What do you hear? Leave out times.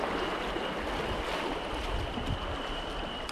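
Fast-flowing river water rushing past, a loud steady rush, with a steady high-pitched tone over it.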